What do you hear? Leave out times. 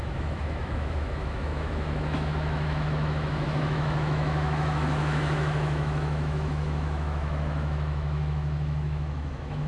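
Steady low engine drone.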